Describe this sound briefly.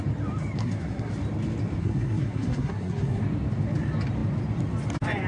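Steady low rumble of a moving train heard from inside the carriage, wheels running on the track, with no pauses.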